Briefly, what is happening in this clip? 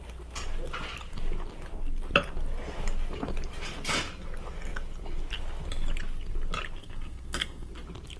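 Close-up mouth sounds of eating spaghetti with a fork: chewing and biting, with irregular sharp clicks and smacks.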